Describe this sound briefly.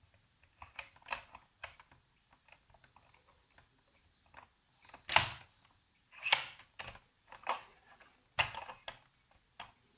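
Hard plastic parts of a Crash Dummies toy pickup truck being handled and clicked into place.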